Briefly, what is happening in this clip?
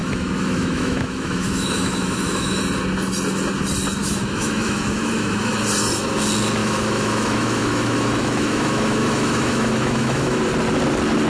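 Class 55 Deltic locomotive's twin Napier Deltic two-stroke diesel engines running under power, heard from a carriage window with wind rush.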